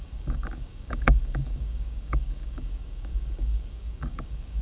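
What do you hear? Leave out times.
Underwater sound picked up by a camera's microphone in its housing on a canal bed: a steady low rumble of water with irregular sharp clicks and ticks.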